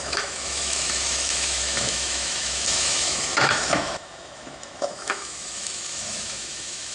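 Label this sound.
sizzling food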